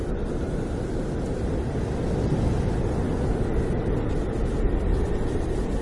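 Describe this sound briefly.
Snowstorm wind blowing steadily with a deep rumble, and a faint whistle that rises and falls now and then above it.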